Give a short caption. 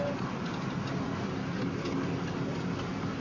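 Miniature ride-on railway train running along its track: a steady low hum from the train, with many light irregular clicks from the wheels on the rails.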